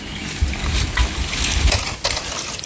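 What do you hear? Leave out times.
Dry sticks and dead leaves snapping and crackling as they are picked up by hand from a brush pile.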